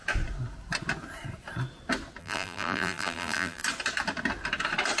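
Irregular light metallic clicks and ticks as steel nuts are spun on by hand onto two bolts through a small metal mounting plate, the plate and nuts rattling against the bolt threads. The clicking comes faster in the second half.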